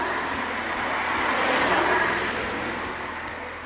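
Road traffic noise: a passing vehicle's rush, swelling and then fading away, ending with a sharp click.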